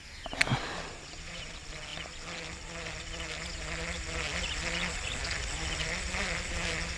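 Baitcasting reel being cranked on a lure retrieve: a steady, faint whirring buzz from the reel's gears, starting about one and a half seconds in, after a sharp click about half a second in.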